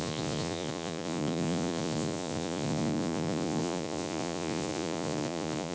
long grass blowing in the wind and the odd pheasant